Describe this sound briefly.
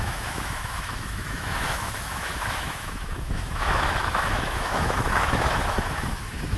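Wind rushing over the microphone of a skier moving downhill.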